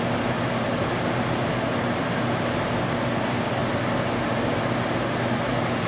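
Lampworking bench torch burning steadily: a constant rushing hiss with a low hum underneath. A few faint light clicks come near the end.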